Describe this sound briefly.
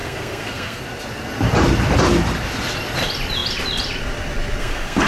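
Tires of a 1968 Plymouth Barracuda rolling across a concrete floor as the car is pushed by hand.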